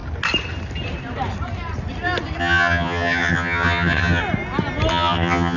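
A metal baseball bat hitting a pitched ball once, about half a second in, with a sharp ping that rings briefly. Spectators and players then shout and cheer as the ball is put in play.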